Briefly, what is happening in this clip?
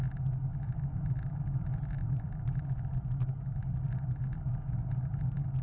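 Wind buffeting a bicycle-mounted action camera's microphone at riding speed, a loud steady rumble, mixed with the road noise of the bicycle's tyres on coarse tarmac and scattered light ticks.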